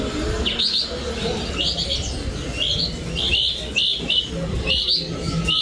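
Small caged songbird giving a series of short, high chirps, roughly one or two a second, with a quick run of three a little past the middle, over a low steady background din.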